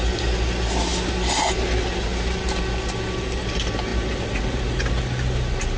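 Short slurps of cup noodles about a second in, then quiet chewing with a few faint clicks of chopsticks, over the steady low hum of the truck's idling engine.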